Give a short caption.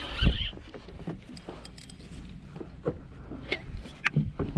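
Irregular knocks, clicks and bumps of rod-and-reel handling against a small fishing boat while a big fish is being fought on the line, over a steady low rumble.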